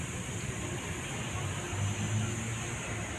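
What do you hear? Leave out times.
Steady city traffic noise from a nearby street.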